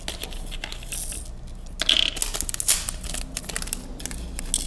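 Small crystal rhinestones clicking and rattling against a plastic triangle tray and a clear plastic compartment box as they are tipped and picked by hand. The clicks come in quick flurries, busiest about two seconds in and again near the end.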